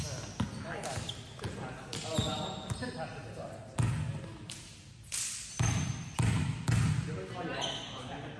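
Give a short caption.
Volleyball rally in a large gym: a series of sharp hits on the ball, echoing around the hall.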